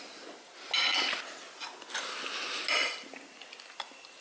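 Knife and fork cutting chunks of grilled steak on a glass plate, the cutlery scraping and clinking against the plate, with two louder strokes about a second and a half and about two and a half seconds in.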